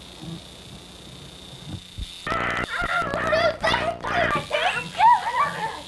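Children's wordless, high-pitched shrieks and yells gliding up and down in pitch, starting about two seconds in and lasting about three seconds, during rough play.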